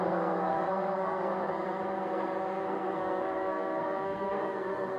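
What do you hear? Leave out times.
Motors and propellers of a Ideafly MARS 350 quadcopter circling overhead, a steady multi-toned buzzing whine.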